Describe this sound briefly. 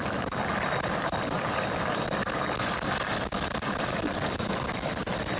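Food sizzling in a wok while a wooden spatula stirs and taps against the pan as garlic and onion fry.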